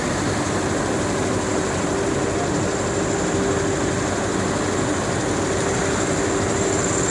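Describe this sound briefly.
Terex backhoe loader's diesel engine running steadily as the machine digs a trench, its level even throughout.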